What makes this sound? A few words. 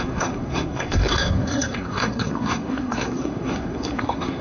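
eating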